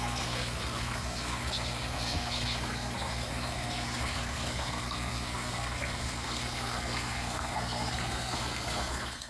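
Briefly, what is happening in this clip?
Steady trickling water with small birds chirping over it, over a low steady hum.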